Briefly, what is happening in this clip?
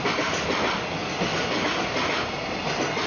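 Wheels of a long container freight train's wagons rolling over rail joints in a clickety-clack as the last cars go by.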